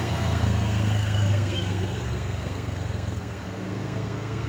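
A vehicle engine's low, steady rumble, swelling about a half to one and a half seconds in, with a few faint, short, high chirps over it.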